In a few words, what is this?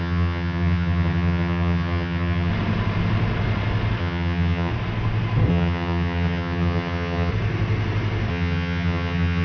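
garbage truck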